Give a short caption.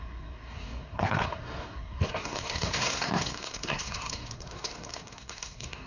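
Thin plastic packaging bag crinkling and rustling as it is handled.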